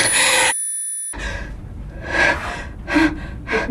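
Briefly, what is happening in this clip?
A young woman gasping and crying in ragged breaths, under a steady high-pitched ringing tone.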